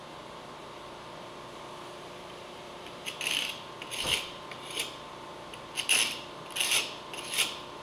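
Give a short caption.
A hand pull scraper scraping dried glue squeeze-out off the seams of a glued-up hardwood cutting board.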